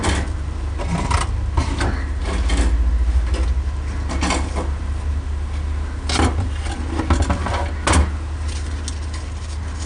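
Scattered light clicks and knocks of hard plastic and wooden feeding tongs being handled, with a plastic enclosure set down. The sharpest click comes a little after seven and a half seconds in.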